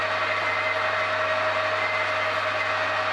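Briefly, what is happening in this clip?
Metal lathe running at steady speed with its four-jaw chuck spinning and a turning tool cutting a metal block: a steady motor hum with a few even whining notes.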